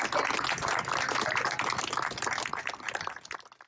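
Applause from a small group of people, the hand claps thinning out and stopping about three and a half seconds in.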